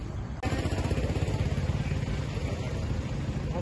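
Rough on-location audio of voices and vehicle engine noise at a roadside. It jumps abruptly louder less than a second in.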